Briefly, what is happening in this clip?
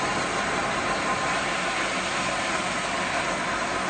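Rebuilt Merchant Navy class steam locomotive 35028 Clan Line pulling slowly away with its Pullman coaches: steady hiss of steam and the clatter of wheels on the rails.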